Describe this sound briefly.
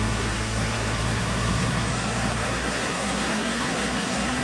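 A 2009 Chevrolet Malibu Hybrid's 2.4-litre four-cylinder engine running steadily at fast idle.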